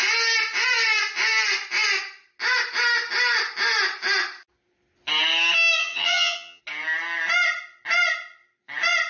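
Goose honks in quick runs of about four notes, with short pauses between runs; some notes break sharply upward in pitch.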